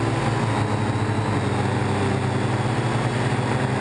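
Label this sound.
drone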